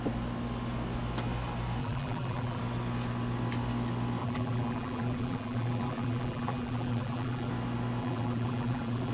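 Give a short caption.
Outdoor air-conditioning condenser unit running with a steady hum.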